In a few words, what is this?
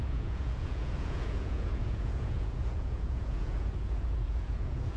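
wind noise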